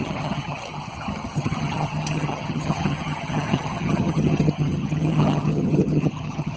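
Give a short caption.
Small waves lapping on a sandy lagoon shore.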